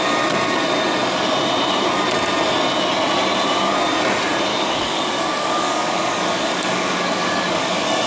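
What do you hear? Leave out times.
Liectroux B6009 robot vacuum cleaner running on carpet: the steady whirr of its suction fan and brushes.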